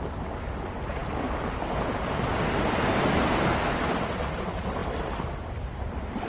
Sound of the waves, At the beach
Zoom H2n MS+XY
金門縣 (Kinmen), 福建省, Mainland - Taiwan Border, 4 November 2014, ~10:00